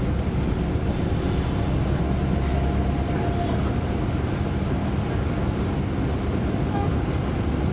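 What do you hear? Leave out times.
Interior sound of a 2009 NABI 416.15 (40-SFW) transit bus with its Caterpillar C13 ACERT diesel engine running, a steady low rumble.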